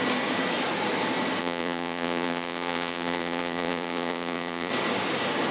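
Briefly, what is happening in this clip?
UV coating line running steadily: a Roland Favorit coating machine and a UV drying tunnel with cooling fans and a conveyor belt, giving constant machine and fan noise with a faint high whine.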